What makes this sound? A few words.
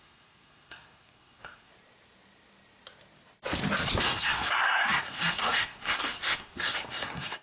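dog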